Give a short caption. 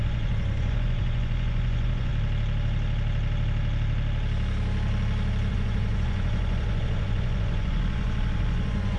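Kioti 3510 compact tractor's diesel engine idling steadily.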